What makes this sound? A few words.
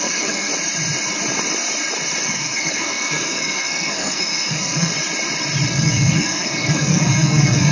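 propane torch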